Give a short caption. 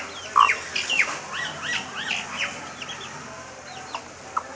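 Chicks peeping in many short, high chirps and a hen clucking now and then.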